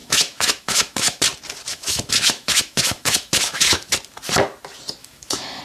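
A tarot deck being shuffled by hand: a quick, even run of short card-on-card slaps, about five a second, with one louder slap before the shuffling stops near the end.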